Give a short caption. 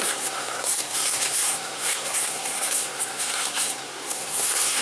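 Cardboard box and its paper packaging being handled and opened.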